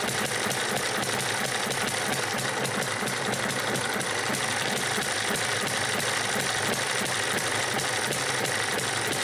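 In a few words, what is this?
model engine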